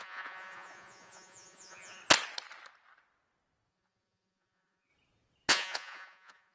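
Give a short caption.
Semi-automatic CZ 511 .22 Long Rifle firing single barrel-warming shots.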